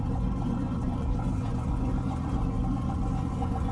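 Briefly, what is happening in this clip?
Car engine running at idle.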